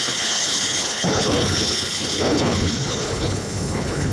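Eizan Electric Railway train with nose-suspended traction motors running on the Kurama line, a steady rumble of wheels and motors. A thin high whine slides slowly down in pitch over the first three seconds, and the rumble swells a couple of times.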